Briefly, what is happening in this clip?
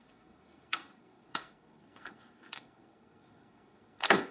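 Ratchet mechanism of a vintage brace (hand drill) being worked by hand.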